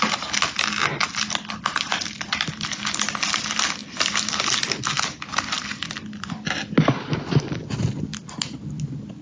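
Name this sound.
plastic packaging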